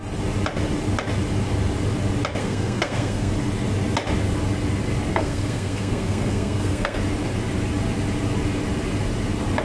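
Knife slicing tomatoes on a plastic cutting board, the blade tapping the board irregularly, about once a second, over a steady background hiss.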